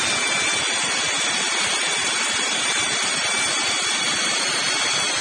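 Pneumatic air ratchet running on a car wheel's lug nut: a steady rush of air with a thin whine through it, and no clicks.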